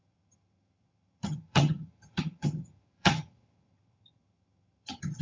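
Keystrokes on a laptop keyboard: a handful of separate key taps starting about a second in, then a quicker run of typing near the end.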